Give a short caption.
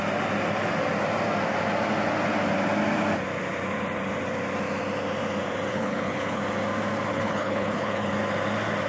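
Case IH MX240 tractor's six-cylinder diesel engine running steadily under heavy load as it pulls a single-furrow plough deep through the soil.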